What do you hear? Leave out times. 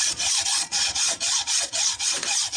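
Hand hacksaw cutting through a steel MT2 Morse taper arbor clamped in a vise, in rapid, even back-and-forth rasping strokes.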